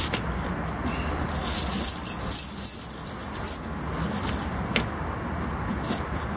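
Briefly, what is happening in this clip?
Steel snow chains clinking and jangling as they are worked around a truck's drive-wheel tyre.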